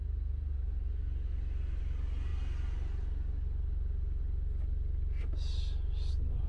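2018 Ford Explorer's 2.3-litre turbo four-cylinder idling in Drive, a steady low rumble heard from inside the cabin. The idle shake persists despite new spark plugs, engine and transmission mounts, and fresh transmission fluid.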